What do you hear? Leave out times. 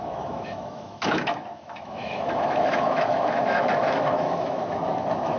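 Wood-Mizer LT15 Go portable sawmill running.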